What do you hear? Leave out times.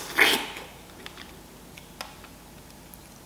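A large, very juicy fresh strawberry being bitten into and chewed close to the microphone, in separate bites and chews.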